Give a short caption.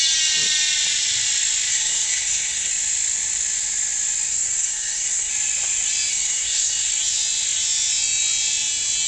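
Insects droning steadily at a high pitch.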